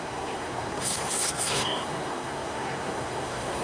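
A few brief metallic clicks and clinks from a socket wrench on the timing-belt tensioner pulley bolt, about a second in, against a quiet background. A faint short chirp follows just after.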